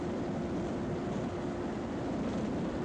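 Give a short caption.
Yamaha R15 V4's single-cylinder engine running flat out in sixth gear near its top speed, a steady engine note that holds without rising or falling, under heavy wind rush on the microphone.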